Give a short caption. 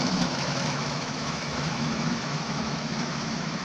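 Steady mechanical running noise of a Lima OO-gauge Class 55 Deltic model train: the locomotive's motor and the wheels of the loco and its coaches on the track.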